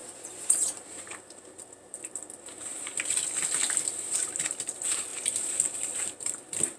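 Soaked floral foam being crushed and squeezed by rubber-gloved hands in soapy water, making irregular wet crackling and squishing. There is one sharp crack about half a second in, and the crackling grows denser in the second half.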